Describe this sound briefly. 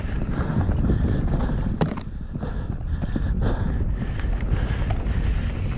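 Wind buffeting the camera's microphone as a mountain bike descends a dirt forest trail at speed, with the tyres rumbling over the ground.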